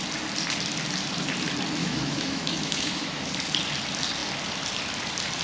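Steady rush of flowing river water, with faint scattered ticks and pops.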